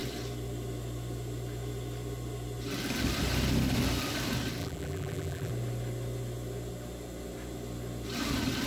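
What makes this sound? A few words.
sewing machine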